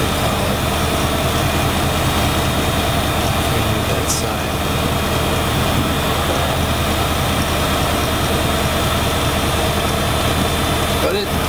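A truck engine idling steadily, heard from inside the cab as a constant low hum.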